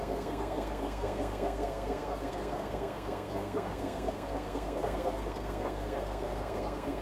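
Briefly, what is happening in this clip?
Aquarium water trickling steadily, with a low steady hum underneath.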